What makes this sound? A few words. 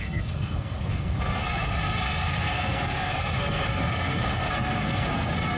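steam train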